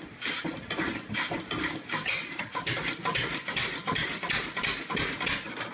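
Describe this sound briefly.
Gould, Shapley & Muir hopper-cooled single-cylinder hit-and-miss engine catching after a hand crank and running on its own.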